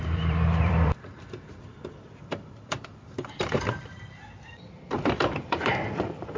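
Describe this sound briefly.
Scattered clicks, taps and scrapes as the front ABS sensor cable is pulled free of its plastic clips and grommets on a wheel-well liner.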